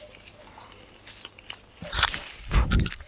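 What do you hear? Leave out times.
A person chewing fruit just picked off a tree, with small wet mouth clicks.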